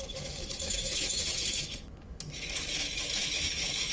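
Homebuilt series DC motor running with a light load of two screws, its brushes rattling on the commutator as a steady high, hissy chatter. The sound breaks off for about half a second near the middle, then resumes.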